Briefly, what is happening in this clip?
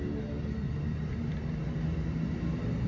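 Amtrak Northeast Regional Amfleet passenger cars rolling past the platform, a steady low rumble of steel wheels on rail.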